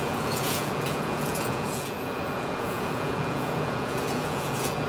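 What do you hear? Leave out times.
A long metal oven tool scraping and clinking on the stone hearth floor of a wood-fired oven as logs are pushed into place.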